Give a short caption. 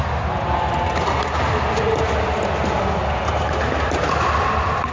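Pickleball paddles striking the plastic ball and the ball bouncing on the court.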